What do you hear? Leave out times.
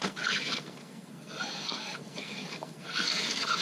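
Electric motor and gears of a scale RC rock crawler whining, rising and falling in pitch in spurts as the throttle is worked on a hill climb, with a few pauses.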